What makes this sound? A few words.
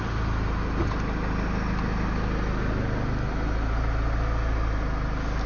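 car engine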